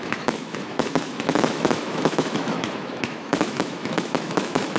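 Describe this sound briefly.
Fireworks display.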